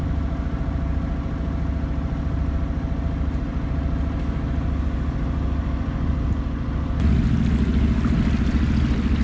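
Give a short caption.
A sailboat's inboard engine running steadily under way, a constant hum.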